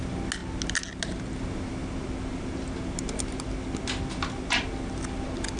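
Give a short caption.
Room tone.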